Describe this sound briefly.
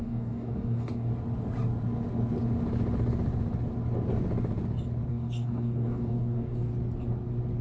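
JR Kyushu 787-series electric train running at speed, heard from inside the passenger car: a steady rumble with a low hum, broken by a few sharp clicks.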